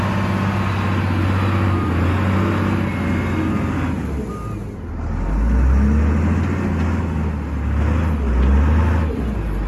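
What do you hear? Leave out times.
Caterpillar IT28G wheel loader's diesel engine running, revving up and down several times as the bucket loads and lifts dirt.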